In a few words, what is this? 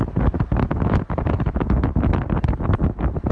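wind noise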